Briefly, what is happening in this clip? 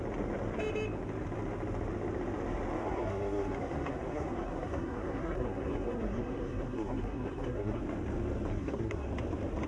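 Two-stroke engines of Velorex three-wheelers running as the convoy drives along.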